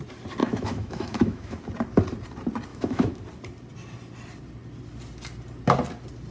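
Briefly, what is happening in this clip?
Hands opening a rigid cardboard gift box: the satin ribbon is pulled off and the lid is lifted off.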